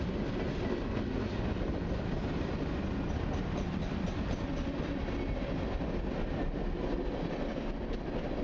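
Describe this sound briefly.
Freight train's tank cars and boxcars rolling past: a steady rumble and rattle of steel wheels on the rails.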